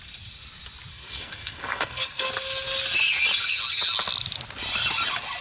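Ice-fishing reel being handled and cranked: a run of fast mechanical clicking and whirring that starts about two seconds in, is loudest in the middle and eases off near the end.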